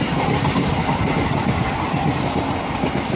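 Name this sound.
passenger train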